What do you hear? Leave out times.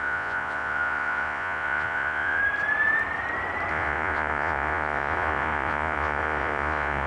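Jet airliner engines passing.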